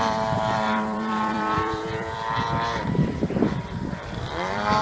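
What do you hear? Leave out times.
One-third-scale Laser 200 model aerobatic plane flying overhead, its propeller engine running steadily.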